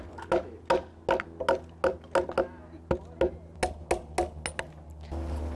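Hammer blows, about three a second, knocking the waste wood out of a rail cutout in a timber fence post. The blows stop near the end.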